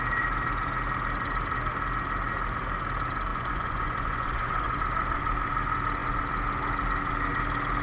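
Digger derrick truck's engine running steadily while its boom holds a power pole.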